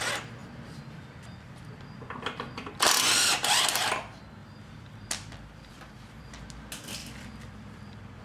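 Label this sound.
power tool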